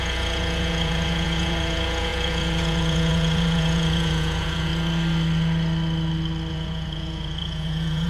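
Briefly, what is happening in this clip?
Toro GrandStand stand-on mower's engine running at a steady speed while mowing, growing louder and fainter by turns as the mower moves back and forth across the lawn.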